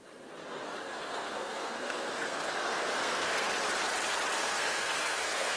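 Studio audience applauding: the clapping swells up over about three seconds, then holds steady.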